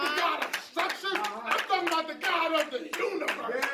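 A preacher's loud, impassioned voice in quick bursts, words not clear, with hands clapping sharply throughout.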